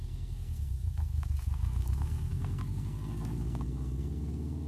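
Exhaust of a 2013 Subaru WRX's turbocharged flat-four through a CNT cat-back system: a deep, loud rumble as the car pulls away, rising in pitch over the last couple of seconds as it accelerates.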